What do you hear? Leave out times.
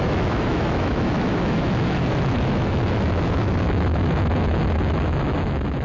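High-power model rocket motor burning at liftoff.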